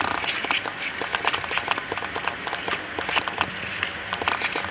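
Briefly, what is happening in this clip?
Hamster scrabbling at the wall of a plastic tub and shifting in loose bedding: a run of quick, irregular clicks and scratches.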